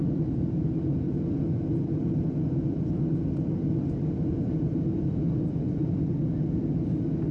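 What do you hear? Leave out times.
Steady low drone inside a jet airliner's passenger cabin: the turbofan engines and the airflow over the fuselage, holding an even level throughout.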